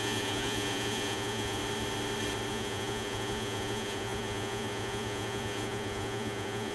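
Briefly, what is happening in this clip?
Construction-site machinery with tower crane winches: a dense, steady mechanical drone made of several held tones.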